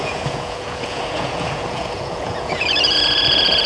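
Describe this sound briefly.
Wild birds calling over outdoor bush ambience: a few short, falling whistled calls.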